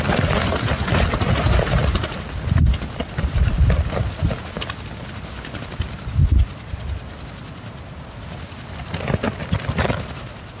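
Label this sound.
tarp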